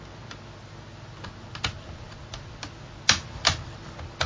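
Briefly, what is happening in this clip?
Plastic bottom access cover of a Samsung RF511 laptop being pressed down onto the base, its clips snapping into place in about a dozen sharp, irregular clicks.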